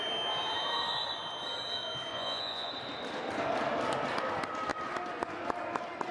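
A single long, steady, high-pitched blast lasting about two and a half seconds, over chatter in an echoing gym. Basketballs bouncing on the hardwood court from about four and a half seconds on.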